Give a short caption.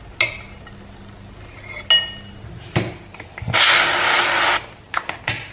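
Food preparation at a counter: a table knife clinking against a ceramic plate and scraping over toast, with a few sharp taps and three longer stretches of scratchy scraping and rustling.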